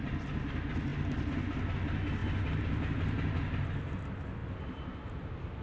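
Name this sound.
diesel locomotive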